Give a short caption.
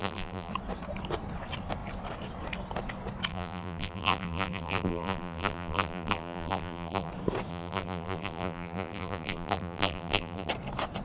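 Close-up crunching and chewing of a raw yardlong bean.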